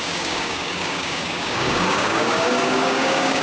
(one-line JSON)
{"title": "Fullmoon Nachtspaziergang Part VIII", "date": "2010-10-23 22:36:00", "description": "Fullmoon on Istanbul, meeting the garbagemen on their duty.", "latitude": "41.06", "longitude": "28.99", "altitude": "126", "timezone": "Europe/Istanbul"}